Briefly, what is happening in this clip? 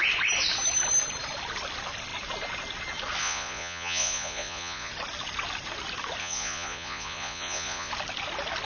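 Steady rushing outdoor ambience like running stream water, with a few brief high-pitched sounds over it.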